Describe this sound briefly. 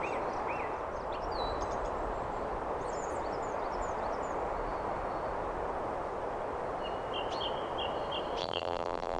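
Outdoor ambience: a steady rushing hiss with small birds chirping and trilling on and off throughout.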